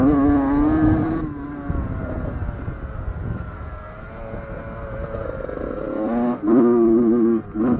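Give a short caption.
Two-stroke single-cylinder engine of a 2001 Honda CR125R motocross bike revving hard in repeated bursts, its pitch climbing and dropping as the throttle is opened and shut, with quieter stretches between bursts.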